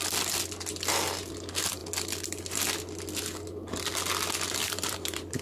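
Clear plastic bags holding plastic model-kit sprues crinkling and rustling in irregular bursts as they are handled and moved about in the kit box.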